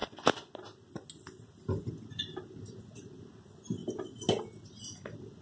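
Scattered light clinks and taps of a spoon and kitchen vessels, a louder one about four seconds in, over a faint low hum.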